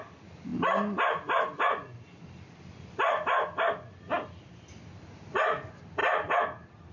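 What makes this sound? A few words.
dog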